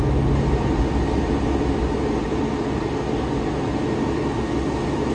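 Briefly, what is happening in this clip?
Diesel bus engine idling while stopped, heard from inside the passenger cabin as a steady low hum.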